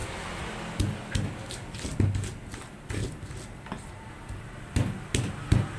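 Stone pestle (ulekan) knocking and grinding in a stone mortar (cobek), crushing raw shallots, garlic, chillies and candlenuts into a spice paste. Irregular sharp knocks, about one a second.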